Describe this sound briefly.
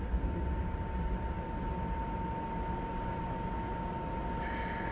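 Interior running sound of a Keikyu 1500 series electric train with Mitsubishi GTO-VVVF control, with a steady rumble and a steady whine as it runs into a station and comes to a stop.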